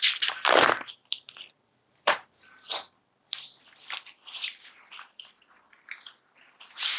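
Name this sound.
fabric rustling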